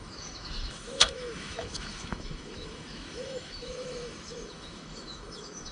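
Small birds chirping and singing faintly and steadily, with a few brief low notes. One sharp click about one and a half seconds in is the loudest sound.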